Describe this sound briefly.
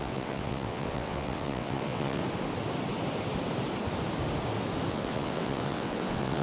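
Steady wash of ocean surf on the beach, an even rushing noise.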